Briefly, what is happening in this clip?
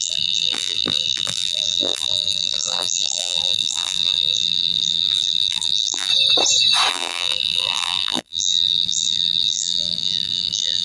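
Night chorus of crickets and other insects.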